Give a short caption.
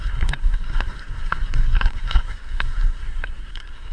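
Mountain bike descending a rough dirt trail, recorded from a camera on the rider: heavy wind buffeting on the microphone over tyre noise on dirt, with frequent sharp clicks and rattles from the bike jolting over bumps and rocks.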